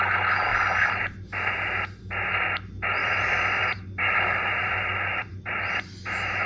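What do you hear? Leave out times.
Receiver audio from a Xiegu X6100 HF transceiver with no antenna connected.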